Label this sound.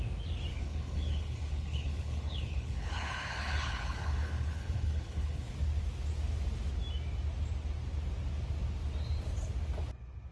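breathing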